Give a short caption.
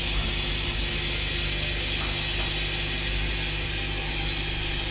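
Geared electric drive turning a steel mandrel, running steadily with a high whine over a low hum, while 6 mm solid stainless steel rod is wound into coiled rings around it.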